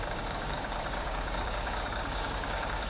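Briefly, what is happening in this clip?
Cummins N14 inline-six diesel engine running steadily at idle, just started up after the cylinder head replacement.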